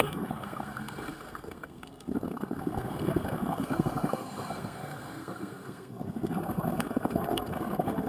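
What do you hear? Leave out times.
Scuba diver breathing underwater through a regulator.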